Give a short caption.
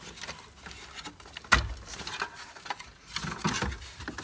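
Plastic centre console trim of a Mazda MX-5 Miata being worked loose and pulled out by hand: scattered clicks, scrapes and rattles, with a few louder knocks.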